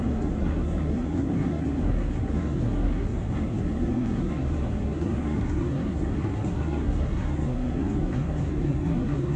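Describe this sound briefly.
Fendt tractor's diesel engine running at a steady speed under way on the road, heard from inside the cab as an even, low drone.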